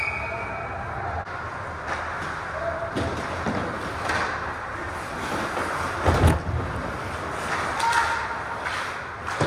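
Ice hockey play close to the net: skate blades scraping the ice, with sticks and the puck knocking several times, the loudest knock about six seconds in, and brief shouts from players.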